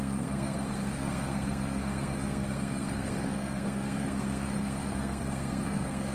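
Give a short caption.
Air-ambulance helicopter running on the ground with rotor turning: a steady low rotor and engine hum under a high turbine whine.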